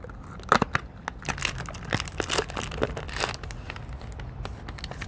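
Crinkly candy wrapper being handled and torn open, a rapid run of crackles and rustles that is busiest in the middle.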